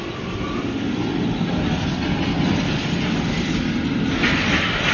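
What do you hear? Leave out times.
Steel mine-train roller coaster rumbling along its track in a steady low roar.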